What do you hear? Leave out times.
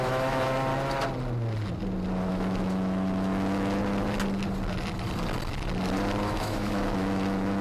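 Ford Fiesta ST150's 2.0-litre four-cylinder engine heard from inside the cabin, revving up and dropping back through the gears at rally pace.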